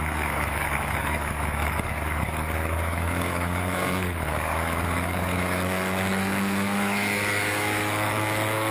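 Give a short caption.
1968 Seeley Norton Commando's 750 cc parallel-twin engine racing flat out, heard from a camera mounted on the bike. Its pitch climbs in long pulls through the gears and drops sharply at each gear change, several times, over a steady rush of noise.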